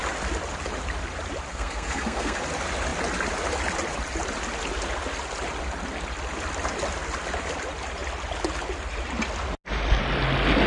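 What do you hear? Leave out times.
Small waves on a calm sea lapping and gurgling against shoreline rocks, a steady wash of water noise.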